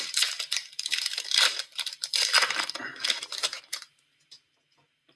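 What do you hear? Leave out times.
Plastic packaging crinkling and rustling as trading cards are handled and sleeved.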